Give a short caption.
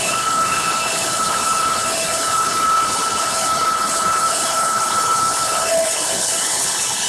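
CNC router spindle milling a carbon fibre sheet: a loud, steady high whine over a hiss of cutting, with a few brief blips in the pitch.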